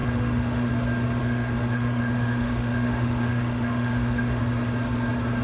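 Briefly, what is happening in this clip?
Steady, unchanging hum with a strong low drone and a thin, fainter high whine above it, over a light hiss; no other sounds.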